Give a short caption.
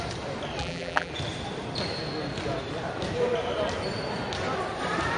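Indoor volleyball hall sounds: a volleyball thudding and bouncing on the court.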